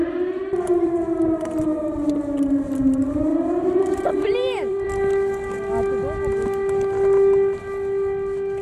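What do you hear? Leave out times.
Civil-defence air-raid siren sounding the all-clear.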